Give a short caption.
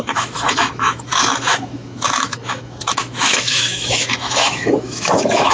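Small scissors snipping into 12x12 cardstock along its score lines to cut the box's interior flaps. Two runs of short crisp cuts.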